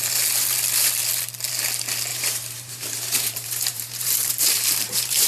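Clear plastic packaging bag crinkling and rustling as it is handled and pulled from a box, loudest in bursts about four and five seconds in.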